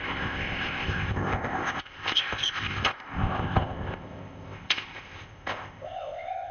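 Skateboard wheels rolling on rough concrete, broken by several sharp clacks of the board hitting the ground. A brief warbling chirp comes near the end.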